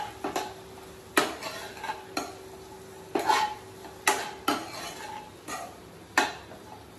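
A steel spoon stirring penne pasta and vegetables in a non-stick kadai, knocking and scraping against the pan about once a second, over a light sizzle of the food frying.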